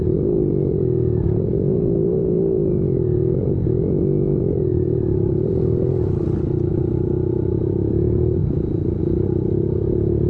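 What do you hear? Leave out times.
Motorcycle engine running steadily at riding speed on a dirt road, mixed with wind and road noise and some rattling.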